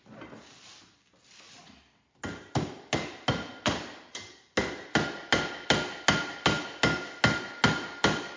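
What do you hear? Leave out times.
Hammer blows on a salvaged microwave oven part clamped in a bench vise, struck to knock its copper free, which stays stuck.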